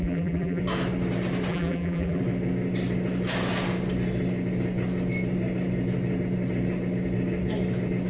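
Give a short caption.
A steady low machine hum, with a few scattered knocks and clatters from handling things at the kitchen oven and stove.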